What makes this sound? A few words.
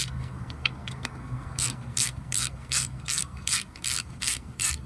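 ratchet wrench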